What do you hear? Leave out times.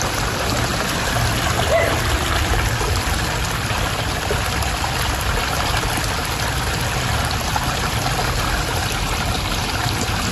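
Small backyard koi-pond waterfall trickling and splashing over rocks in a steady stream, growing slightly louder.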